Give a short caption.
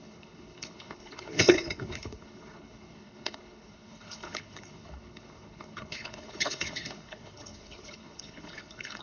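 Shirataki rice and its packing water being drained into a stainless mesh strainer in a steel sink.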